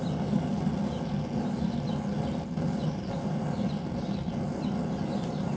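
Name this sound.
forge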